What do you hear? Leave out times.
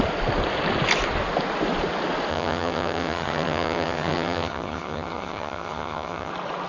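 Shallow river running over cobbles.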